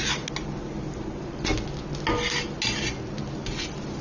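Steel spatula scraping and clinking on a hot dosa griddle in a few short strokes as a dosa is lifted and flipped, over a faint sizzle of oil.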